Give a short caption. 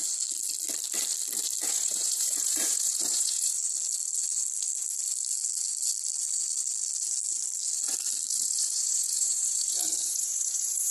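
Chopped onion, garlic and pork sizzling in hot oil in an electric skillet, a steady hiss with scattered crackles.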